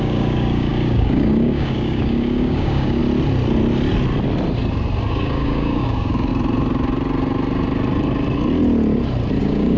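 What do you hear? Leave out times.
Beta RR 450 dirt bike's four-stroke single-cylinder engine running while ridden, its pitch rising and falling again and again with the throttle.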